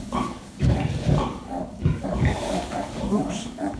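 A farrowing Gloucester Old Spot sow giving a series of short, low grunts at irregular intervals.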